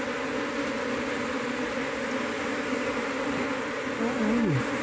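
Asian honey bees (Apis cerana) buzzing steadily as a dense swarm around their ground nest, the colony disturbed as the nest is dug open by hand. A short voice sound cuts in briefly near the end.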